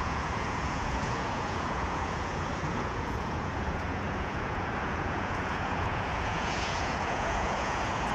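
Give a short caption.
Steady outdoor background noise with no distinct events: a constant rushing hiss, such as wind and distant traffic make.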